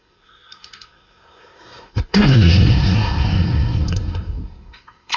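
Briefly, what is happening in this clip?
Computer keyboard and mouse clicks.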